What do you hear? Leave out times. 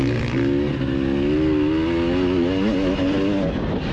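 Dirt bike engine being ridden hard, its pitch rising and falling again and again as the throttle is opened and closed and the gears change.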